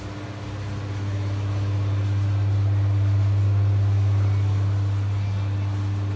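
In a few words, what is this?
hum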